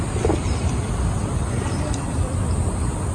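Steady high-pitched insect buzz, with a few soft taps from a Muscovy duck pecking bait off a wooden deck.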